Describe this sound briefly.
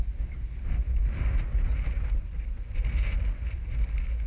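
Wind rumbling and buffeting on a helmet-mounted action camera's microphone while riding, with irregular thuds of horses' hooves in soft sand.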